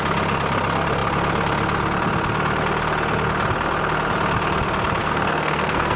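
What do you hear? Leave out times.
Engine of a vehicle driving slowly along a rutted dirt track, running steadily.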